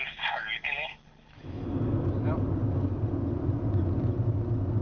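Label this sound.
car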